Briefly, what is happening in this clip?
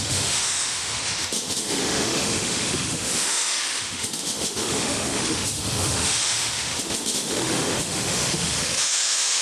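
Fireworks display going off.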